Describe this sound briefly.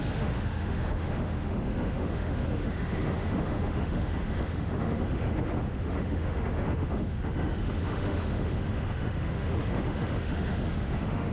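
TVS Ntorq 125 scooter's single-cylinder engine running at low speed in traffic.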